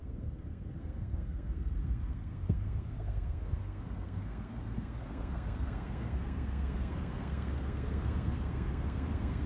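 Heavy wind buffeting the microphone over a vehicle's low rumble, typical of a moving vehicle. The sound cuts off abruptly near the end.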